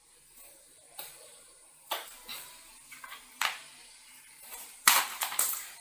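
Handling noise from cables and PC parts being moved: a series of irregular clicks, knocks and rustles, loudest in a cluster about five seconds in and again near the end.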